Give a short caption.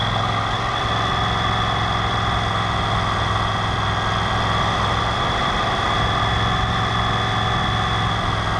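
Yamaha TDM 850 parallel-twin motorcycle engine running under way, with wind and road noise, heard from a camera mounted low by the front fork.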